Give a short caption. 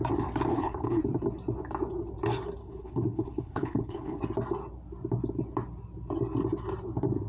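Spoon stirring crumbled feta and pizza sauce in a small metal bowl: irregular taps and scrapes against the bowl's sides.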